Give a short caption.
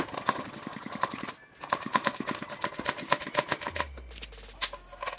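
Road bike rear hub freewheel ticking rapidly as the wheel turns under hand work at the back of the bike.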